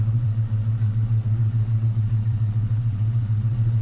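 2004 Ford Mustang Mach 1's 4.6-litre four-valve V8 idling steadily with an even low exhaust pulse.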